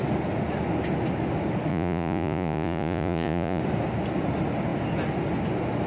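Steady cabin noise of an airliner in flight: a constant low rushing of engines and airflow, with three faint clicks.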